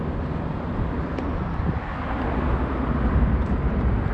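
Road traffic passing on a busy street, with wind rumbling on the microphone. The noise slowly grows louder.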